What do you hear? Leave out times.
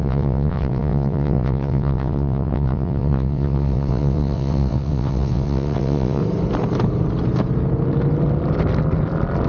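Motorcycle engine running at road speed under heavy wind rush over the microphone.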